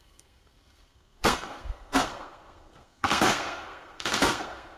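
Ground-launched consumer fireworks firing aerial shots that burst overhead. After a quiet start, two single sharp bangs come less than a second apart, then two quick clusters of rapid cracks.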